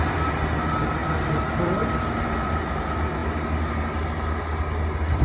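Class 158 diesel multiple unit pulling away, its underfloor diesel engines giving a steady low drone over the rumble of the wheels on the rails, fading a little as it goes.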